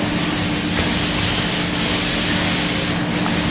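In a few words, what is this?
hiss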